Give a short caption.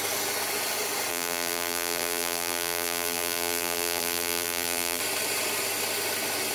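Electric coffee grinder running steadily, its motor humming as it grinds roasted coffee beans.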